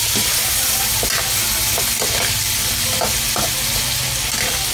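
Pork pieces sizzling in a steel wok, with a metal spatula stirring them and clinking against the pan at irregular moments, about eight times.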